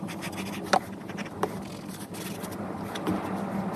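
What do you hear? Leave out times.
Graphite pencil drawing lines on sketchbook paper.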